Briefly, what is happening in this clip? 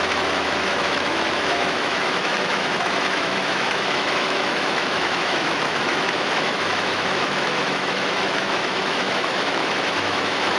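Engine and pumping machinery of a tin-dredging suction boat running steadily: a constant mechanical drone with a dense rushing noise over it.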